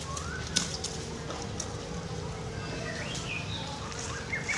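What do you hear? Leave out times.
A few short, high chirping calls, each rising in pitch, over a steady low background hum.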